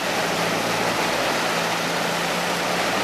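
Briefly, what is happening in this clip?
Four-wheel drives towing trailers fording a deep muddy creek.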